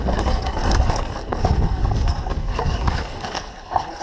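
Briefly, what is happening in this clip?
Mountain bike rolling down a dirt and rock trail, its chain and frame rattling with frequent clicks and knocks over the rough ground.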